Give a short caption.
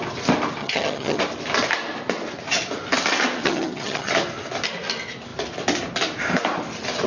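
Unboxing handling noise: clear plastic wrapping crinkling and a cardboard box rustling while its packaging and tape are cut with scissors. It is a dense, irregular run of crackles and snips.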